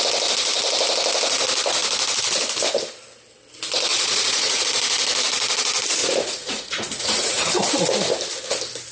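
Spinning weapons and motors of motorised Lego combat robots making a fast, even plastic clatter. It breaks off briefly about two and a half seconds in, and there is a sharp hit about seven and a half seconds in as the robots collide.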